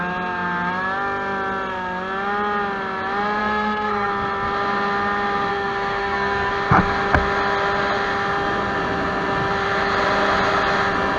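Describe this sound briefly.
Tuned two-stroke scooter engine (Stage6 Racing 23 hp High End kit on a Baotian Falcon 50R) heard on board: its pitch falls as the scooter slows and it runs low and quiet.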